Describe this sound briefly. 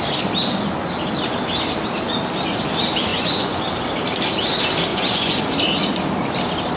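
Many small birds chirping and twittering continuously over a steady background hum.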